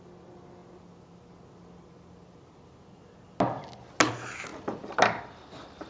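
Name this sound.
cordless drill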